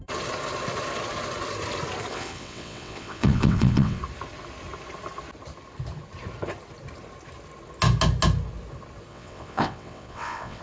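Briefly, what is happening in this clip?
Cooking at a pot of simmering tomato sauce.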